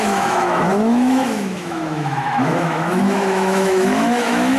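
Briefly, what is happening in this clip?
Rally car engine revving hard, its pitch climbing and dropping again and again as the driver accelerates, shifts and lifts, with tyre squeal as the car slides.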